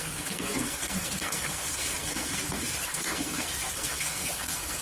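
Metal ladle stirring chicken and tamarind soup in a metal pot, with a few sharp clinks and scrapes of the ladle against the pot over a steady background noise.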